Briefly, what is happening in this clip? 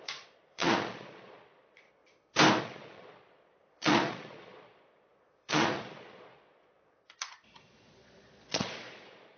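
Norinco MAK-90 Sporter semi-automatic rifle in 7.62x39mm firing slow, single aimed shots.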